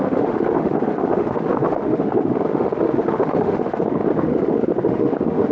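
Airflow from an Arno Xtreme Force Breeze VB40 40 cm fan on its lowest speed buffeting the microphone right at the grille: a steady, loud rushing wind noise with many small crackles.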